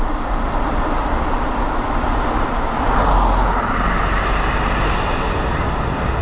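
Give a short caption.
Road traffic noise from a car driving on city streets: a steady low rumble with a hiss over it, swelling louder a few times.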